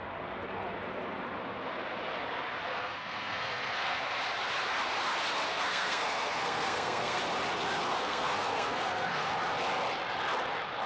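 Loud, steady jet noise from the twin J79 turbojets of an F-4F Phantom II taking off and climbing away in afterburner.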